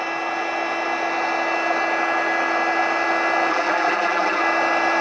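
Handheld 12-volt electric air inflator running steadily, a motor whine over rushing air, as it blows up an inflatable air mattress through its large nozzle. It grows slightly louder as the mattress fills.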